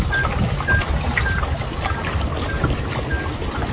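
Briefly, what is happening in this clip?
Wind rumbling on the microphone over lapping water.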